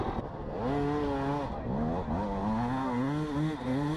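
Dirt bike engine revving hard as it climbs a steep dirt hill, pitch rising and falling with the throttle and breaking off briefly a few times, starting about half a second in.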